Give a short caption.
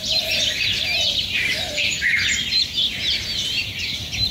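Many small birds chirping and twittering together, faint and continuous.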